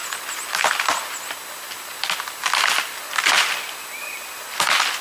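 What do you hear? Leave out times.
A hand tool chopping and breaking into a dead fallen log: about seven sharp woody blows at uneven intervals, some coming in quick pairs.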